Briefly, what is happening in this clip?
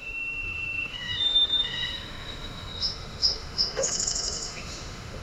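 Songbirds singing at a pond, fading in from near silence: clear whistled notes.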